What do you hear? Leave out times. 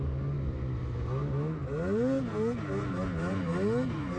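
Lynx Boondocker snowmobile's 850 E-TEC two-stroke engine running under throttle in deep snow.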